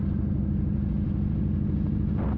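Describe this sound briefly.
Harley-Davidson Fat Boy's air-cooled Evolution V-twin running under way.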